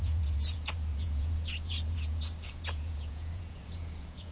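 A small bird chirping: two quick runs of about six sharp, high chirps each, over a low steady rumble.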